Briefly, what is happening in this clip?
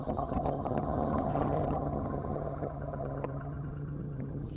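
Small site dumper's engine running steadily.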